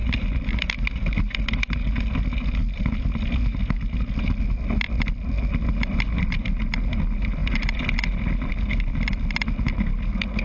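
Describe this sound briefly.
Mountain bike ridden over a rough, rocky and grassy trail, heard through an action camera riding along: a steady, loud wind rumble on the microphone with constant rattling and knocks from the bumpy ground.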